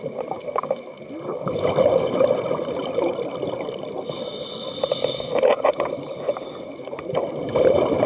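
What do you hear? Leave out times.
A scuba diver breathing through a regulator underwater.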